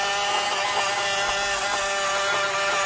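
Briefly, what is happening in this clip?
Huina RC excavator's small electric slew motor and plastic gears whining steadily as the upper body swings round on its tracks.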